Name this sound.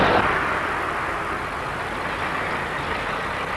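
ambulance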